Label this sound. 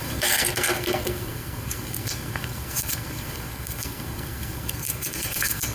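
plastic parts handling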